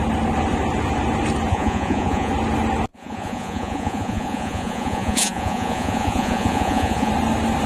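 Water tanker truck's engine running steadily while it pumps water out through its hose, a constant mechanical hum over a low rumble. The sound cuts out for an instant about three seconds in, then carries on unchanged.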